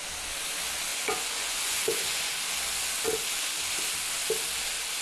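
Vegetables and spices sizzling in a frying pan with a little water just added, while a wooden spatula stirs them, knocking and scraping against the pan a few times.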